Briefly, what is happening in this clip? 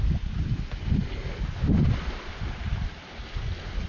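Wind buffeting the microphone in uneven gusts, swelling and dropping again and again.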